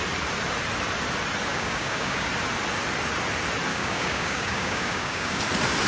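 Steady rush of water pouring over a dam, an even hiss with no rhythm, growing a little louder near the end.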